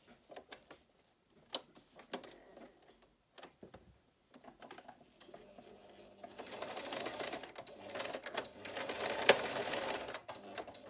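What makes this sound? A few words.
sewing machine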